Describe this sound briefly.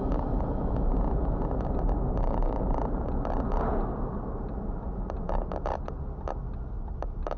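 A car driving, heard from a dashcam inside the cabin: a steady low road and engine rumble with scattered clicks and rattles.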